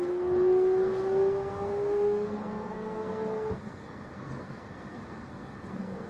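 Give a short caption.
Jubilee Line 1996 Tube Stock train's traction motors whining and slowly rising in pitch as the train accelerates, heard from inside the carriage over the steady rumble of wheels on track.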